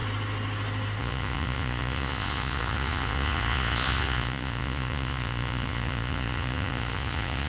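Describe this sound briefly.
1992 Case Extend-A-Hoe backhoe's diesel engine running steadily with a deep hum while the backhoe boom is worked.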